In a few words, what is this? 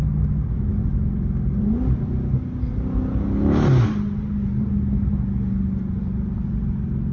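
car engine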